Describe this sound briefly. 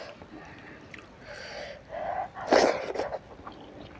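Close-miked chewing and mouth sounds of someone eating rice and side dishes by hand.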